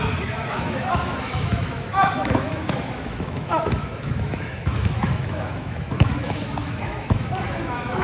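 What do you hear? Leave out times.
Indoor basketball game.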